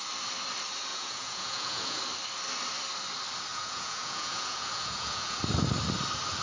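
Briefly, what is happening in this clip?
Handheld electric blower running steadily, blowing dust out of a desktop computer case: a rush of air with a steady motor whine.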